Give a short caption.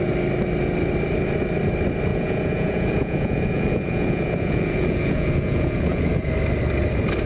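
Suzuki M800 V-twin motorcycle engine running steadily at cruising speed, with wind rush over the on-bike camera.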